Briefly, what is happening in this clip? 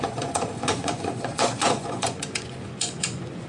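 Bench drill press table being moved on its column and locked with its lever.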